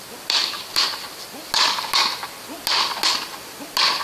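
Beach-racket paddles hitting a small ball back and forth in a quick rally: about eight sharp cracks, roughly two a second, falling in pairs.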